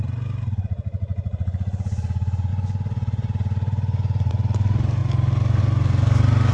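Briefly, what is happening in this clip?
Small motorbike engine starting up and running at low speed. It grows louder as the bike rides up close.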